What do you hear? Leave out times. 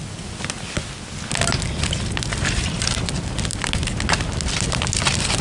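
Freshly lit campfire of birch bark and small sticks crackling and popping.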